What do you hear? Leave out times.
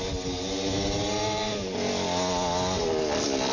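Small two-stroke chainsaw engine driving a home-made mini motorbike, revving up and dropping back over and over as the bike is ridden.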